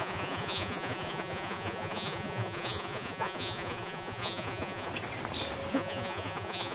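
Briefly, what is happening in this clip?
Steady, high-pitched, faint drone of chirring insects.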